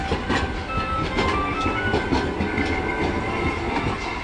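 Toyama city streetcar running past at close range: a steady low rumble of motor and wheels, with the wheels clacking over the rail joints.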